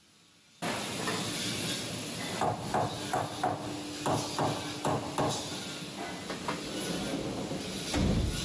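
Workpiece being seated in a CNC mill's machine vise: about ten sharp metallic taps in quick succession, roughly three a second, over a steady hiss and low hum. Near the end, the machine's sliding guard door shuts with a heavy thud.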